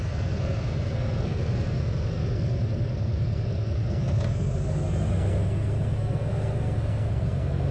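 Waco YMF-5's Jacobs radial engine running steadily at low power while the floatplane rolls on the ground, with wind rushing through the open cockpit. It grows slightly louder about five and a half seconds in.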